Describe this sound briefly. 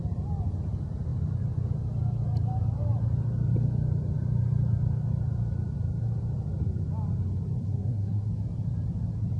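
A steady low engine-like rumble, as from a motor vehicle running nearby.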